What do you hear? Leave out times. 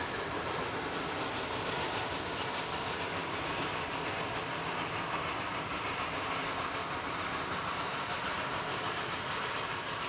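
Steam train of open passenger cars, hauled by a geared logging locomotive, rolling past close by, with a steady noise of wheels on rails and the working train.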